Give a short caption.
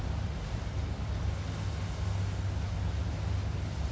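Tour boat under way: its engine running with a steady low hum, under the rush of water past the hull and wind buffeting the microphone.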